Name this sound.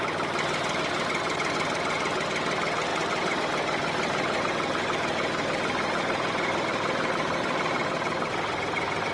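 engine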